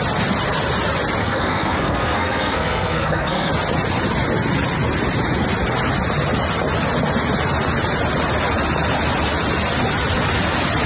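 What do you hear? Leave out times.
Muddy floodwater rushing in a dense, steady noise.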